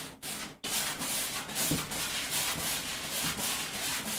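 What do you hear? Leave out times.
Paintbrush scrubbing paint onto a stretched canvas in rapid back-and-forth strokes, a dry scratchy rubbing broken by a few short pauses.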